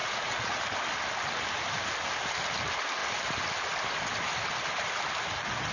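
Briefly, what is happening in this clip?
A dense school of farmed tilapia splashing at the surface in a feeding frenzy as pellets are thrown in, a steady hissing, gurgling churn of water, with some wind rumble on the microphone.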